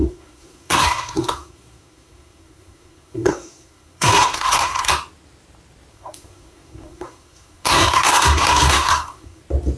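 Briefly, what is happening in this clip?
Soft rustling of minky fabric being handled and smoothed flat on a tabletop, in three short spells. Small clicks come from plastic sewing clips being snapped onto the fabric edge.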